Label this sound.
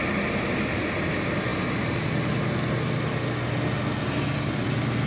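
dump truck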